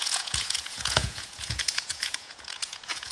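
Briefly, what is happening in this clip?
Black plastic wrapping around a pack of trading cards crinkling and rustling as it is handled.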